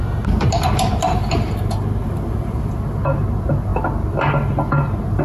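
Steel camshaft being slid by hand into the cam bearings of an LQ9 6.0-litre V8 block, its lobes and journals clicking and knocking against the bearings. The clicks come in a cluster about a second in and again from about three seconds to near the end.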